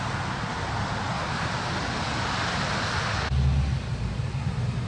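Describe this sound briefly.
Road traffic on a rain-wet freeway.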